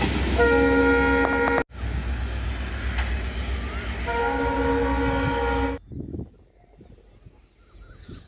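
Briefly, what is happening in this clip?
A diesel train running close by.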